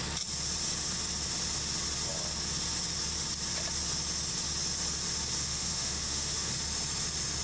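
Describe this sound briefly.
A tire being pumped up through an air chuck on its valve stem, air hissing steadily, over the steady low hum of an idling engine.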